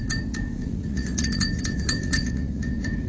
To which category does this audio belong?
Sound effects > Objects / House appliances